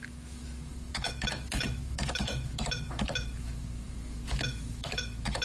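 Keystrokes on a computer keyboard: a message typed in quick irregular bursts of clicks with short pauses between words, over a steady low hum.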